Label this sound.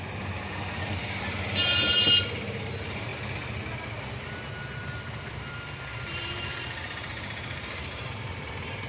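hammer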